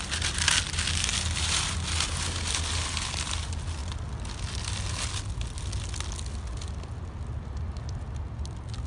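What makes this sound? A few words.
dry leaves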